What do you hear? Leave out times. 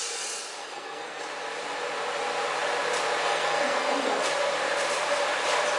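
Automatic wall plastering machine's electric motor running with a steady hum and high whine.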